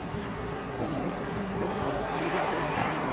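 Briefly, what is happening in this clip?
Twin-engine turboprop floatplane running as it moves across the water, a steady propeller and engine drone with several held tones.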